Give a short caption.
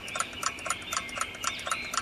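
A clock ticking steadily and evenly, the timer's background sound.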